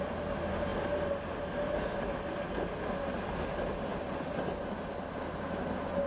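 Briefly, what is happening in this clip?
Steady vehicle noise at a bus station.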